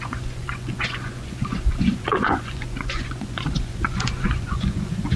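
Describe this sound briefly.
Red deer crunching and chewing apples from a wheelbarrow: a quick irregular run of short crunches.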